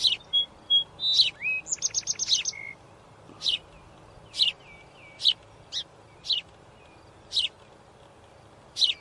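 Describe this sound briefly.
Birds chirping.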